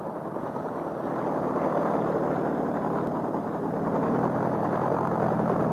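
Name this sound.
helicopter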